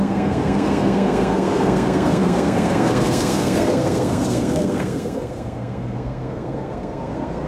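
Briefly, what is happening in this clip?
Electric trams running over street track in a string of short shots: wheel-on-rail rumble.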